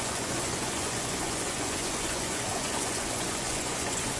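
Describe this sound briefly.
Steady rushing of falling water from a mountain stream pouring down as a waterfall.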